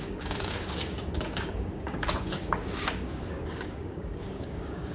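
Paper pages of a picture book being turned: a short run of crackly rustles and crinkles for about two and a half seconds, then only faint room noise.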